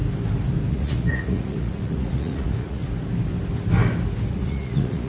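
Pencil scratching in short strokes on pattern paper as a curved line is drawn, faint, over a low steady background hum.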